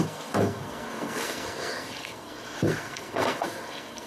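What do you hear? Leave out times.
Footsteps and dull wooden knocks on a plank porch deck as someone steps over a wooden picnic-table bench and sits down on it: a handful of separate thuds.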